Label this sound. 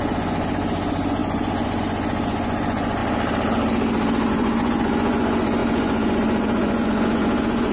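tractor engine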